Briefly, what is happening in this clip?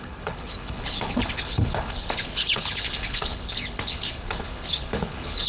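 Small birds chirping in short high calls, with scattered sharp taps at irregular intervals.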